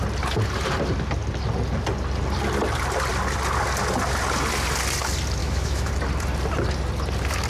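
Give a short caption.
Water sloshing and splashing as live crucian carp are poured from a transport tank into the pond, with frequent sharp knocks and a steady low hum underneath.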